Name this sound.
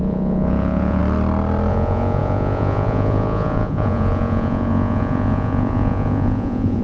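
motorcycle engine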